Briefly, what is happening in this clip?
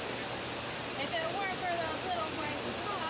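Indistinct chatter of several voices, none of it clear enough to make out, over a steady low hum.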